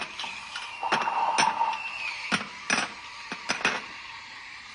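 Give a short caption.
Café clatter.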